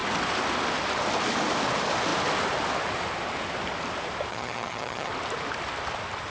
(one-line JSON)
{"title": "大屯溪, Tamsui Dist., New Taipei City - Stream to the sea", "date": "2016-11-21 16:24:00", "description": "On the coast, Sound of the waves, Stream to the sea\nZoom H2n MS+XY", "latitude": "25.24", "longitude": "121.45", "timezone": "Asia/Taipei"}